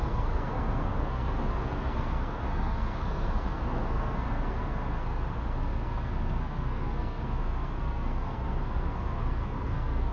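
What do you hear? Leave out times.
Car driving along a road.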